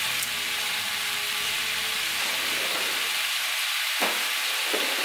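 Ground Italian sausage with freshly added diced onion and minced garlic sizzling steadily in oil in a frying pan. A few sharp clicks come near the end.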